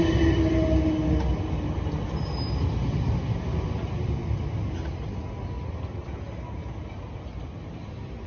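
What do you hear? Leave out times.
South Western Railway Class 455 electric multiple unit pulling out of the platform and drawing away.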